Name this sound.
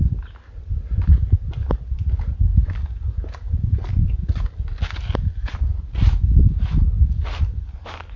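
footsteps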